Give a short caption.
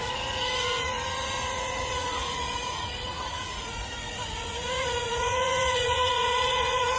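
Aerobat HC702 mini quadcopter hovering, its four small motors and propellers giving a steady high whine whose pitch wavers slightly as it holds position.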